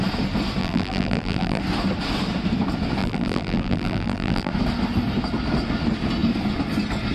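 Pakistan Railways passenger coaches passing at speed close by: a loud, steady noise of steel wheels running on the rails, with irregular clicks as the wheels cross the rail joints.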